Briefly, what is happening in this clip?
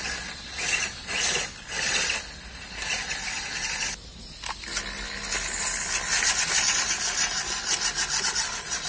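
Electric motor and gears of an MN99S scale RC crawler, running in stops and starts as it drives over stones, leaves and mud.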